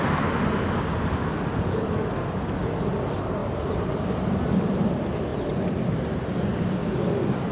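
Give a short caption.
City road traffic.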